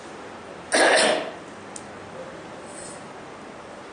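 A single short cough from a man about a second in, over faint steady room hiss.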